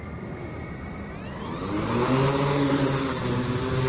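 OFM GQuad-8 octacopter's eight motors and propellers spinning up with a rising whine as it lifts off. It then settles into a steady, louder hum as it hovers low with no payload.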